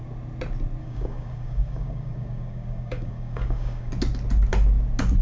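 Computer keyboard and mouse clicks: a few scattered clicks, then a quick run of keystrokes near the end as a keyword is typed, over a faint steady low hum.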